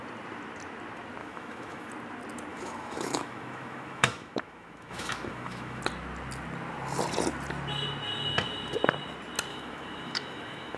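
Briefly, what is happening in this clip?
Hand-eating sounds: scattered soft clicks and smacks from chewing and licking fingers, over a steady hiss.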